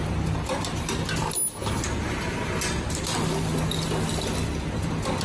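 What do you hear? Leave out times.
Automatic zipper machine running.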